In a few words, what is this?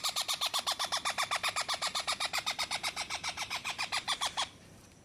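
parrot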